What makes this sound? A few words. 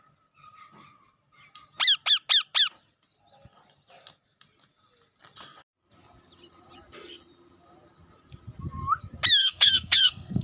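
parakeet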